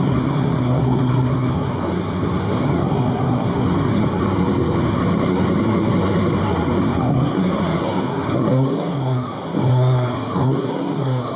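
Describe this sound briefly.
2008 Jeep Grand Cherokee SRT8's 6.1-litre HEMI V8 exhaust, through a Magnaflow muffler with the resonator deleted. It idles steadily.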